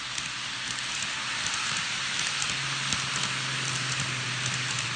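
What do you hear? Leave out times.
Kato N-gauge model of a JR Kyushu 787 series train running past close by: a steady hiss of wheels rolling on the track with a low motor hum, getting a little louder as the cars pass, with scattered light clicks.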